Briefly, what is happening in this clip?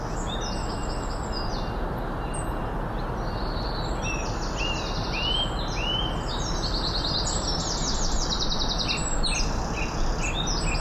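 Several songbirds singing throughout, with many short repeated chirps and trills, over a steady low hiss of background noise.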